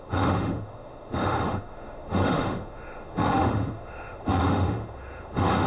Sound effects > Objects / House appliances
Air being blown into a plastic soda bottle.